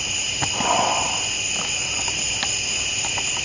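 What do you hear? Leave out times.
Night-time chorus of crickets and other insects: a steady, shrill, many-layered trill.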